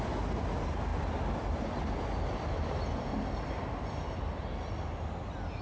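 Sydney Trains Tangara electric suburban train departing, its running noise slowly fading as it pulls away.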